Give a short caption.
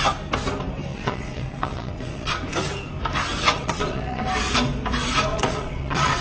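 Steel putty knife and wide taping knife scraping across a wall, spreading and smoothing skim-coat compound over a hairline crack in repeated strokes.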